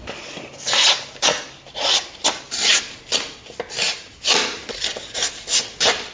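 A restored meat cleaver's sharpened steel edge slicing through a sheet of paper in a quick series of short rasping cuts, about three a second, starting about half a second in: a paper-cutting test of the edge's sharpness.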